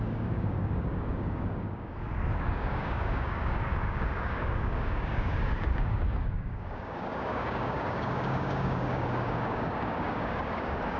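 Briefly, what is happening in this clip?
Jet engines of a taxiing airliner, a UPS Airbus A300 freighter in the later part, running as a steady rushing noise.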